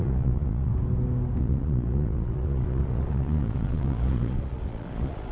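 Mack AMI-335 ASET inline-six diesel engine idling steadily on a roll-off truck, its low engine note becoming less distinct under a noisier hiss in the second half.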